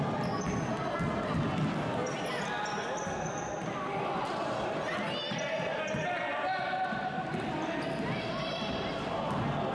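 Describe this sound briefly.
A basketball being dribbled on a hardwood gym floor, with short high squeaks of sneakers from running players. Voices shout and call throughout, echoing in the large hall.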